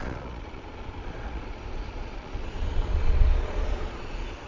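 Low rumble of road traffic at a junction with the motorcycle stopped, swelling briefly about three seconds in as another vehicle passes.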